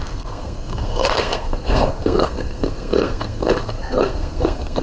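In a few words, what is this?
chewing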